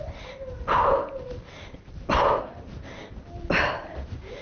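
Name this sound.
breathing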